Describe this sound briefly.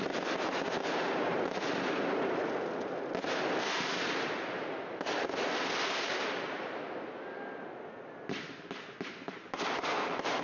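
Firework cakes (multi-shot batteries) firing a continuous barrage: rapid, overlapping bangs and bursts with crackle, each trailing off into the next.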